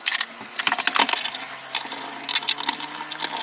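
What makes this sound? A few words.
hand tools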